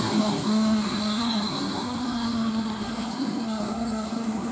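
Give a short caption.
Diesel bus engine running as a large bus pulls away and drives past, over general road traffic.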